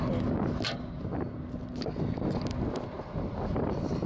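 Steady low rumble inside a car's cabin, with a few sharp clicks and knocks from the phone and fidget spinner being handled close to the microphone; the loudest click comes just under a second in.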